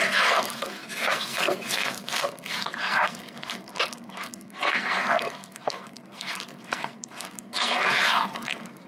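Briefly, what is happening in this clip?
A spatula stirs diced strawberries and sugar in a nonstick frying pan, making uneven wet crunching and squishing strokes as sugar granules grind against fruit and pan.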